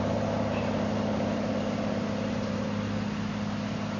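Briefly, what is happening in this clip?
A steady low mechanical hum with a few fixed tones in it, slowly fading.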